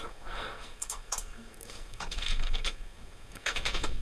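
Computer keyboard typing and clicks, faint and in irregular short clusters, at a desk.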